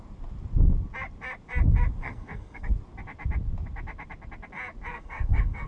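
Duck quacking in a fast series of short calls, about four a second, running for several seconds, with low gusts of wind rumbling on the microphone.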